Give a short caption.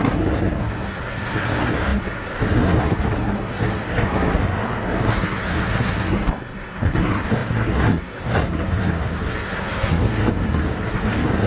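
Gale-force storm wind buffeting the microphone over heavy sea waves surging and breaking against a harbour quay wall.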